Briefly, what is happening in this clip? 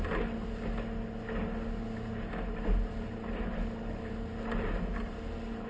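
Motorboat engine running steadily under way, the hull slapping and splashing irregularly through choppy water.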